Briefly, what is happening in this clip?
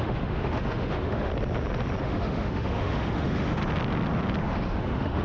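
Steady, loud wind buffeting the microphone during a parachute descent under an open canopy.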